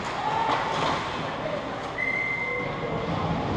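Ice hockey play: skates scraping the ice and sticks clacking on the ice and puck in front of the goal, over the echoing rumble of the rink, with shouts from players. A short, steady high tone sounds about two seconds in.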